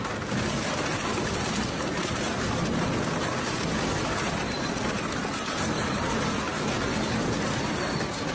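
Twin-shaft industrial shredder chewing up a moped: a loud, continuous grinding and crunching as the toothed rotors tear through the scooter's metal frame and plastic bodywork.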